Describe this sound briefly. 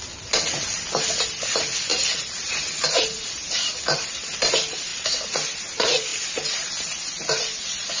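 Leftover roasted duck and chicken pieces sizzling as they drop into a hot wok.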